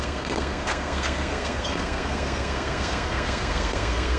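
Tennis ball being hit and bouncing during a rally: a few sharp knocks in the first second, and one more just before the end, over a steady low rumble.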